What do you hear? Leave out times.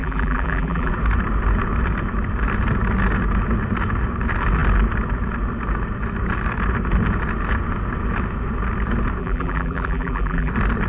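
Steady road noise of a moving car heard from inside the cabin: engine and tyres running on the road, loud and even throughout.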